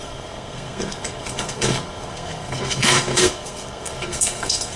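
Light plastic and metal clicks, then two sharp snaps about three seconds in, as a laptop's cooling fan and heatsink assembly is pried and torn loose from the motherboard.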